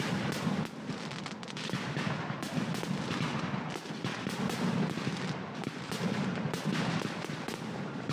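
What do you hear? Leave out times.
Fireworks display: aerial shells bursting one after another with sharp bangs and crackling.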